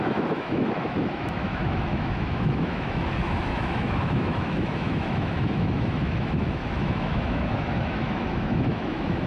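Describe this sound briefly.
Airbus A350-941's two Rolls-Royce Trent XWB turbofans at takeoff power as the airliner accelerates down the runway away from the listener, a loud, steady jet rumble.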